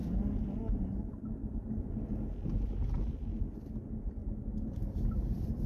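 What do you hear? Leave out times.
Car cabin noise while driving: a steady low rumble of the engine and tyres on the road heard from inside the car.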